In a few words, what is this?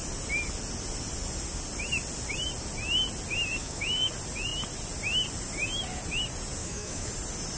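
bird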